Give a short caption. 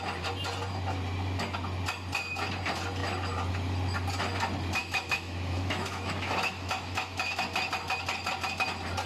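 Hydraulic rock breaker on a Komatsu PC200 excavator hammering rock with rapid blows, in spells broken by short pauses, over the steady drone of the excavator's diesel engine.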